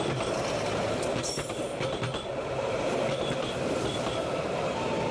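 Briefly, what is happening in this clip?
Bangladesh Railway DEMU commuter train passing close by: a steady rumble of wheels on the rails, with scattered clicks and short metallic squeals from the wheels.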